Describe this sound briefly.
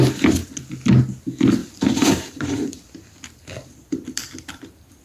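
Gloved hands working a plastic dental tool over a plastic tooth model with braces, and tilting the model: irregular handling sounds.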